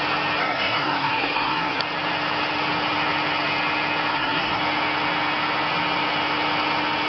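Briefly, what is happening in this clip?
320 × 750 CNC lathe turning a metal part with coolant flooding the cut: the machine runs with a steady hum under a constant hiss from the cutting and the coolant spray.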